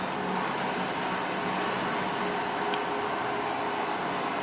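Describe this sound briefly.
Steady hiss and machine hum from an automatic GTAW (TIG) pipe-welding station working on carbon steel pipe.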